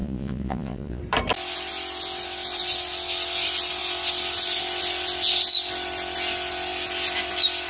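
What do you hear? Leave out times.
A run of sharp metallic knocks and clinks from tools and parts being worked by hand.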